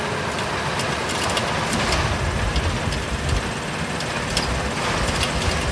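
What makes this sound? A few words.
bus engine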